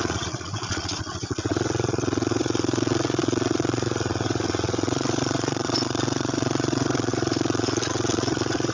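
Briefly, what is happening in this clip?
Motorcycle engine running steadily under way on a gravel track.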